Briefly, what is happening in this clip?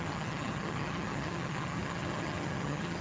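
Kubota DC70 rice combine harvester running while it cuts and threshes rice: a steady, loud engine drone with constant higher machine tones from the threshing drive.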